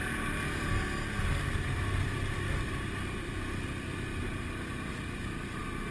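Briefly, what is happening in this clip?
Motorbike engine running steadily on the move, with wind noise over the camera.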